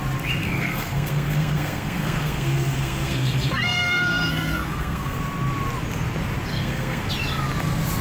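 A cat meowing. About three and a half seconds in there is one long, clear meow that starts high and slides down over a couple of seconds. Fainter, thinner mews come near the start and near the end.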